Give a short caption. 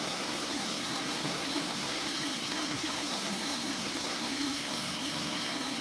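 Band sawmill running steadily, its blade cutting lengthwise through a teak slab: a loud, even hiss over a constant motor hum, with no pauses.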